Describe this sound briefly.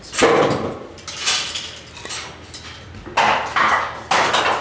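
Irregular metallic clanks and knocks, some ringing briefly, from parts being handled and fitted on a locomotive truck's frame and journal boxes.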